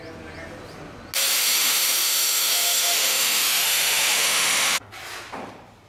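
A power tool running for about three and a half seconds, starting and stopping abruptly, with a faint high whine that falls slowly in pitch in its second half.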